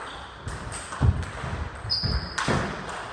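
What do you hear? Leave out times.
Table tennis rally.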